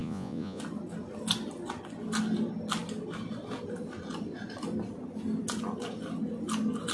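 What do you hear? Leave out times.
Close-miked eating: chewing with crisp crunches of a fried snack and raw green chilli, and many short wet mouth clicks and smacks.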